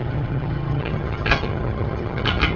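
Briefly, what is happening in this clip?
Tractor engine idling steadily while a three-point rear blade is worked onto the hitch, with half a dozen sharp metal clanks from the pins, links and blade knocking together.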